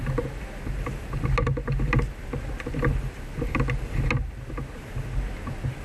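Low rumble and thumps of handling noise on a handheld camera's microphone, with a few sharp clicks about one, one and a half and four seconds in.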